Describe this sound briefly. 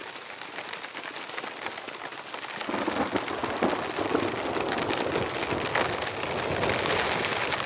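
Heavy rain falling steadily, with a few sharp clicks.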